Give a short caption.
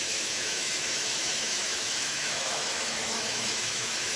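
Shower running into a bathtub: a steady hiss of water spray.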